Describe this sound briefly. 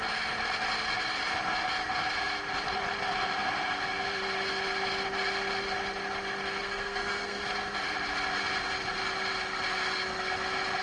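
Motorcycle engine running at cruising speed, with wind and road noise, heard from a camera on the bike. The engine note drifts slowly down and up with speed.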